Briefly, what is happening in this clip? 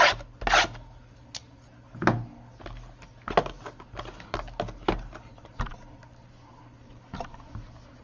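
Sports card pack wrappers being torn open and crinkled while cards are handled.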